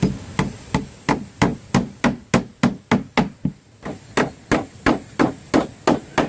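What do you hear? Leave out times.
Steel claw hammer striking nails in weathered wooden boards.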